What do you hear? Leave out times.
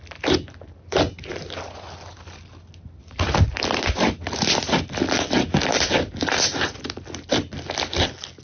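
Hands squeezing, poking and pressing a large lump of glossy slime, giving dense sticky crackling and popping. The sound comes in bouts.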